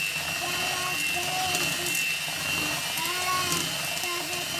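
Electric hand mixer running steadily with a high whine, its beaters whisking margarine and egg yolks in an enamel bowl. A young child's high voice is heard now and then over the motor.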